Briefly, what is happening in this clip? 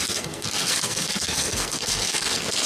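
Paper fast-food sandwich wrappers crinkling as they are handled and unwrapped, in bursts.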